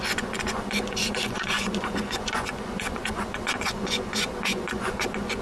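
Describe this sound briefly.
Pencil lead scratching across paper in many quick, irregular strokes as a sketch is drawn.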